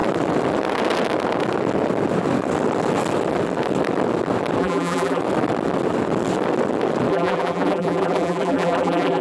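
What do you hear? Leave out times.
Steady rushing noise of a car driving on a wet road in rain, heard from inside the cabin, with many faint ticks through it.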